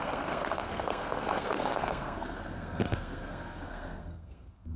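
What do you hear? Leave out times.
SUV tyres crunching and popping over gravel as it rolls slowly forward.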